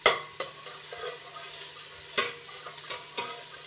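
Onions and garlic sizzling in a stainless-steel pot as a spoon stirs them, with the spoon scraping and knocking against the pot several times. The loudest knock comes about a quarter second in.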